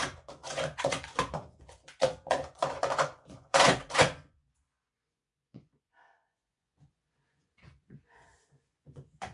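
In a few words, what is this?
stacking cups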